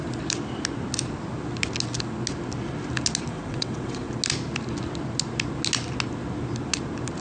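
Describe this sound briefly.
Lock pick and tension wrench working the pins of an Arrow-keyway pin-tumbler challenge lock during single-pin picking.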